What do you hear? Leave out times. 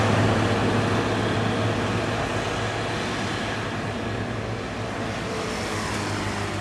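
Heavy diesel trucks passing on a busy road.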